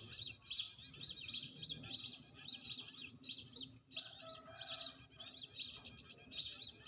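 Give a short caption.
Dense, continuous chirping of small birds from a recorded bird-lure call (pikat) played through a small speaker to draw small birds to lime sticks.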